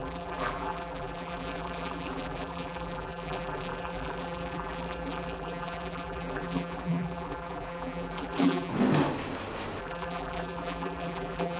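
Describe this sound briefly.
A masseuse's hands rubbing and kneading, a steady soft rubbing over cloth and skin.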